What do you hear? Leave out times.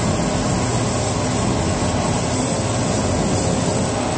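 Bosch brake lathe running with a brake rotor spinning on its arbor: a steady motor hum under a constant high hiss. The cutting bits are set at the rotor's surface while the depth for a full concentric cut is being found.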